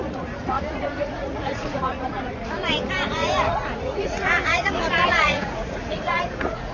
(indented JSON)
{
  "title": "Thaipark, Wilmersdorf, Berlin - people gathering for picknick",
  "date": "2017-05-21 16:35:00",
  "description": "Preussenpark / Thaipark, crowd of people gathring on a Sunday afternoon for a picknick, servrd by many sellers of asian food with improvised kitchens\n(Sony PCM D50, Primo EM172)",
  "latitude": "52.49",
  "longitude": "13.31",
  "altitude": "41",
  "timezone": "Europe/Berlin"
}